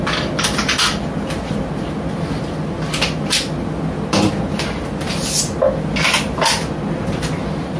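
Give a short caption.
Irregular sharp clicks and clacks of a YC Onion Nut Q1 quick-release camera mount and plates being worked as a camera and tripod head are detached and handled, with a few louder knocks as pieces are set down on a tile floor.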